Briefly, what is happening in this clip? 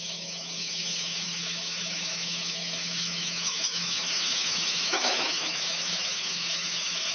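Ginger paste sizzling in hot mustard oil among frying potatoes in a karahi: a loud, steady hiss.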